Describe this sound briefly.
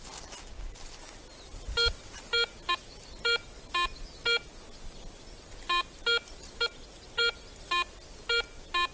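Garrett ACE 250 metal detector beeping over a buried target.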